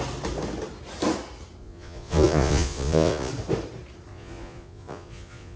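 Cardboard box and packaging being handled: irregular rustling, scraping and knocks, loudest in a cluster about two to three seconds in.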